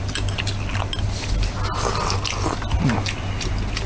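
People eating close to the microphones, chewing with small scattered clicks of chopsticks against bowls.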